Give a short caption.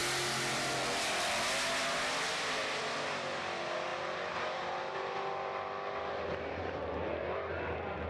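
Drag-racing street cars at full throttle pulling away down the strip, the engine note climbing in pitch several times as they accelerate.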